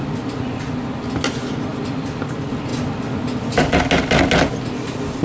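Spatula scraping mayonnaise out of a plastic measuring cup, with a quick run of plastic clicks and knocks about three and a half seconds in and one louder knock near the end, over a steady low background hum.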